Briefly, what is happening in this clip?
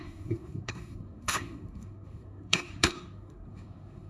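Metal spoons tossing a cucumber and tomato salad in a ceramic bowl, scraping and clinking against the bowl in a steady rhythm of strokes.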